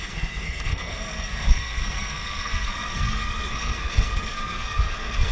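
Alta Redshift MXR electric dirt bike riding over gravel: a steady high whine from the electric motor and chain drive over an irregular low rumble with knocks from the rough track.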